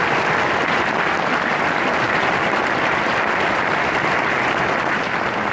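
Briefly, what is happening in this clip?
The last of an orchestra's final chord dies away, and after a brief pause an audience breaks into steady applause.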